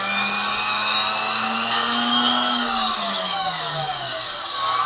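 Hoover Vision 12-amp vacuum cleaner motor, a brushed motor with its brush springs padded for extra brush pressure, running free at high speed with a high-pitched whine. The pitch holds steady for about two and a half seconds, then drops as the motor slows.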